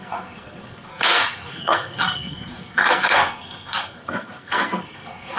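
A sharp click about a second in, then a string of lighter clicks and rattles: a shoulder strap's clip being hooked onto a portable Bluetooth speaker and the plastic body handled.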